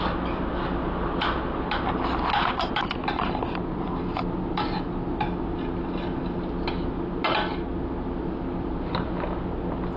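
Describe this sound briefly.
A metal spoon clinking and scraping against a stainless steel skillet while a cream sauce is stirred, in irregular taps with a few louder clinks, over a steady low hum.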